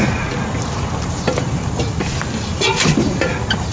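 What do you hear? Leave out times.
Footsteps and knocks on an aluminium ladder as someone climbs it: a string of separate clanks and taps.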